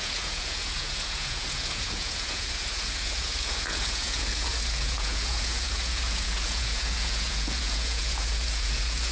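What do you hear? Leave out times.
Muddy floodwater rushing down a rough gravel street.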